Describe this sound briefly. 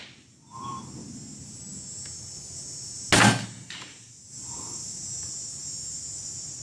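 Huben K1 semi-automatic PCP air rifle firing 28.5-grain slugs.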